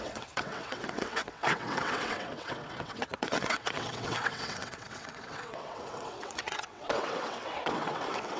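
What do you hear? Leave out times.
Skateboard wheels rolling over pavement, broken by several sharp clacks of the board's tail popping and the board landing.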